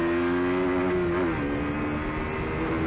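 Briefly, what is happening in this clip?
KTM RC 125's single-cylinder four-stroke engine running at low revs.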